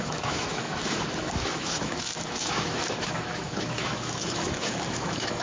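Fillet knife slicing along a red snapper's backbone, with scattered soft crackles and scrapes over a steady background of lapping water and outdoor noise.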